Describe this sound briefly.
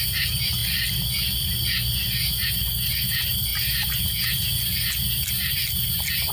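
Night insects chirping: a steady high trill made of rapid, evenly repeated pulses, over a low steady rumble.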